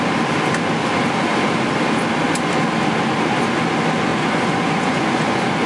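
Steady cabin noise of a Boeing 777-300ER airliner in flight: an even rush of air and engine noise with a faint steady hum, unchanging throughout.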